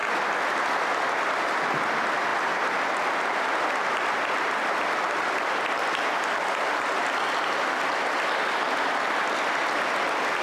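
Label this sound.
applause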